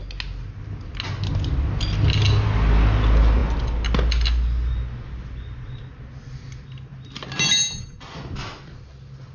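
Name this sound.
metal tools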